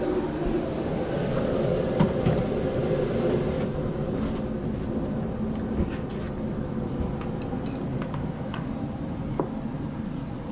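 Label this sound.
air handler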